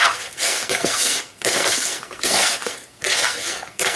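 Hands tossing chopped oranges and olives, dressed with olive oil, in a plastic bowl: a run of about six rustling, squishing strokes.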